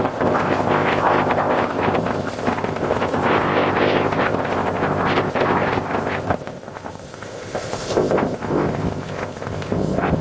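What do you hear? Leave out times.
Sled sliding fast down a packed-snow run, its base hissing and scraping over the snow, with wind buffeting the microphone.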